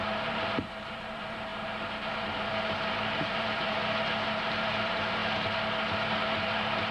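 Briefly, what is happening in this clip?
Steady whir of a home-movie film projector running, with a constant hum tone in it.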